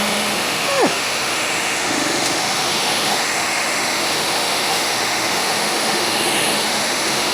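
Electric kitchen blender running steadily with an even whir.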